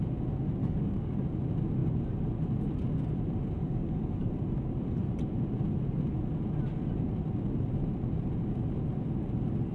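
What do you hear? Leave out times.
Steady low rumble of a Boeing 777-300ER's cabin in cruise: engine and airflow noise, even and unbroken.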